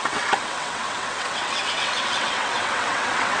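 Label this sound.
car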